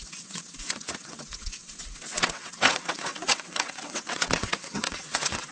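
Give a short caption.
Irregular rustling and crackling of dry material, a dense run of small clicks with a few louder snaps.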